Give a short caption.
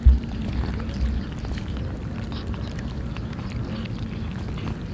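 A group of cats eating cooked rice together, a dense patter of small wet chewing and lapping clicks.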